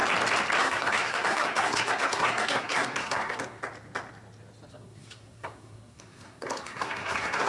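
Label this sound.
applause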